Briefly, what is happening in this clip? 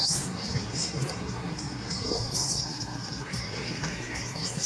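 Wirtgen W 200 asphalt cold milling machine working: a steady engine drone under many short high-pitched squeaks and crackles.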